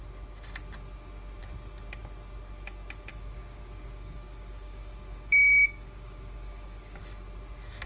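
Hakko FX-951 soldering station giving one short high beep about five seconds in, with faint scattered clicks from the plastic key and front-panel buttons being handled.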